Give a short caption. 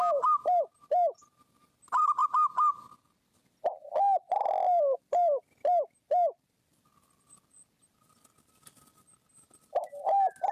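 Zebra doves and spotted doves cooing in turn, as in a bird-lure recording.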